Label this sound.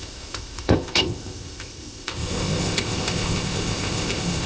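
wood fire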